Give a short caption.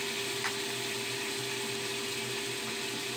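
Tofu sizzling in hot oil and sauce in a wok, a steady hiss.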